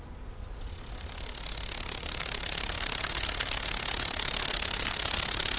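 Insect stridulating: a continuous high-pitched, finely ticking shrill that grows louder over about a second, starting about half a second in, and then holds steady.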